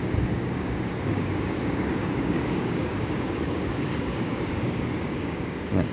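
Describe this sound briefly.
Small waves breaking and washing up a sandy beach: a steady rushing surf.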